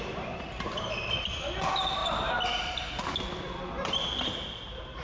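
Badminton rackets striking shuttlecocks in an irregular series of sharp smacks, from this court and neighbouring ones. Short high squeaks of court shoes on the wooden floor run between the hits, all echoing in a large sports hall.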